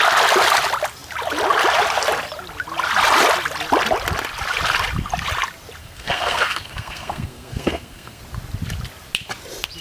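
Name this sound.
water splashing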